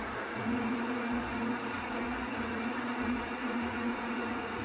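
Countertop blender running steadily, blending a liquid cake batter of milk, banana and oil with an egg just added, as a constant motor hum.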